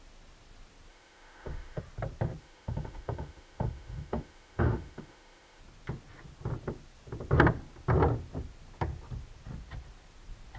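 Floor pump being fitted into a velomobile's tail: a run of irregular knocks and thuds as it bumps against the hollow shell and the brace, starting about one and a half seconds in, the loudest around seven and a half seconds in.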